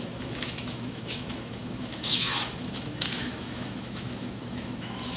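Iron-on transfer paper being peeled off a T-shirt: faint crackling and rustling, with one louder ripping tear about two and a half seconds in.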